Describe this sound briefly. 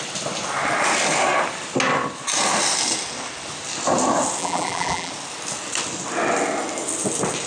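Scattered clicks and knocks of barbecue utensils handling food on a grill, with voices talking at times.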